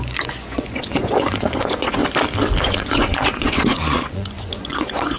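Close-miked chewing of spaghetti with sausage and green pepper: irregular mouth clicks and smacks.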